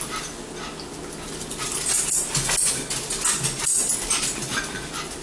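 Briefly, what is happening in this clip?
Fork clicking and scraping on a plate, with chewing and mouth sounds in scattered clusters, over a steady low hum.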